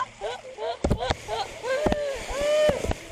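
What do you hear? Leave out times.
Surf surging and splashing up a sand beach.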